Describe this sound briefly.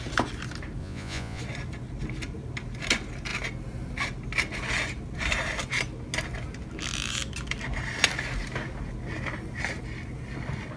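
Scattered small clicks and scrapes of hands working a hot glue gun and wired parts into a metal Altoids tin, over a low steady hum.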